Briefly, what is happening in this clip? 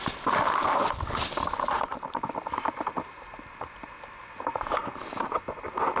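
Wind rushing over the microphone of a hang glider's camera on final approach.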